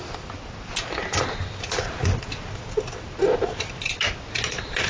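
A 12-by-12-inch paper pad being handled and opened: scattered light taps and rustles of its card cover and sheets, with a few sharper clicks near the end.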